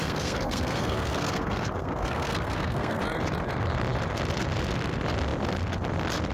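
Strong wind buffeting the microphone: a loud, deep rush of noise that swells and dips a little with the gusts.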